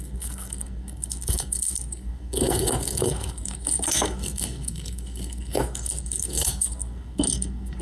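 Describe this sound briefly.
Pieces of metal costume jewelry clinking and jingling as they are picked through and handled.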